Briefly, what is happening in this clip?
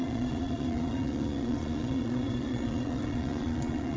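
Mi-8MTV-1 helicopter's twin turboshaft engines and rotor running, heard from inside the cabin: a loud, steady drone with a low hum and a high turbine whine.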